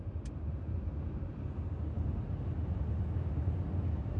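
Steady road and wind noise from a vehicle travelling at highway speed, a heavy low rumble under an even rushing hiss.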